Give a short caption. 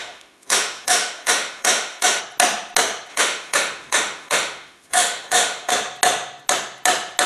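Red plastic mallet tapping a bronze half-bushing down into a steel block.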